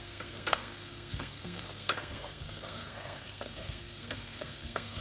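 Diced bacon and onion sizzling in a stainless steel pan as a wooden spatula stirs and scrapes through them, with a few sharp knocks of the spatula against the pan.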